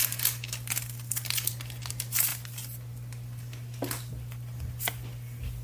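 Foil wrapper of a Pokémon card booster pack being torn open and crinkled, with dense crackling for about three seconds. After that come a few light clicks and rustles as the cards are pulled out and handled.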